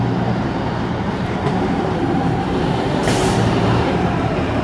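Diesel engines of fire engines approaching, growing steadily louder, with a short hiss about three seconds in.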